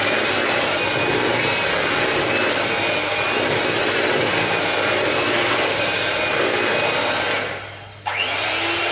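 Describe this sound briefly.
Electric hand mixer running steadily as its beaters whisk cupcake batter in a plastic bowl, a motor hum with a thin steady whine.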